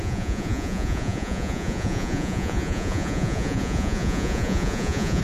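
Steady rush of a large waterfall, Athirappilly Falls, in heavy monsoon flow: an even, unbroken noise with no pauses.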